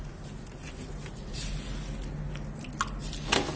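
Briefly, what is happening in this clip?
Hands crumbling a wet block of dirt-and-cement mix into shallow water in a metal basin: gritty crumbs trickling and dripping into the water, with squishing of the wet mud.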